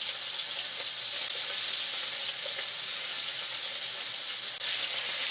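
Pieces of beef tenderloin searing in hot vegetable oil in a wok, a steady sizzle that grows a little louder about four and a half seconds in.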